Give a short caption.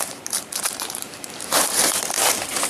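Clear plastic shrink-wrap crinkling and crackling as it is peeled off a Blu-ray case.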